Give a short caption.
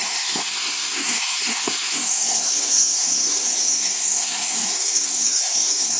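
Handheld electric angle grinder with a sanding disc, running steadily as it sands a wooden board, its high motor whine wavering in pitch as the disc is pressed and moved along the wood.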